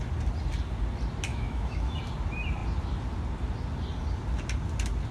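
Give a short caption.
Outdoor ambience.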